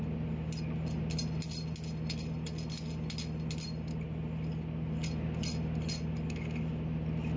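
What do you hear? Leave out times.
Small, irregular clicks and clinks as a super tweeter and its black mounting rings are handled and fitted together, mostly in the first two-thirds.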